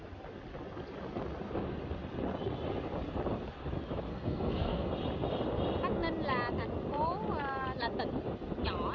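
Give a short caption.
Wind buffeting the microphone over steady road and traffic noise from travelling along a city street.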